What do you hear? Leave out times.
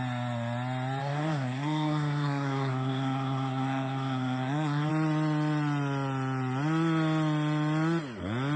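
Husqvarna 455 Rancher two-stroke chainsaw, stock, with an 18-inch bar and .325 chain, cutting through a thick log at full throttle, its pitch sagging and recovering under load.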